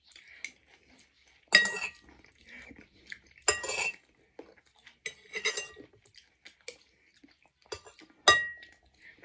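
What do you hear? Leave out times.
Metal spoon and fork clinking and scraping against a ceramic soup bowl and plate during a meal. There are several sharp clinks with a brief ring.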